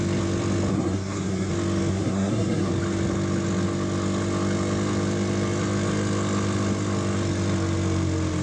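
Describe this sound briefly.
Motorcycle tricycle's engine running at a steady speed.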